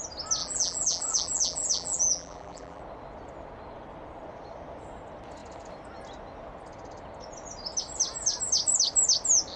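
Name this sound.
wren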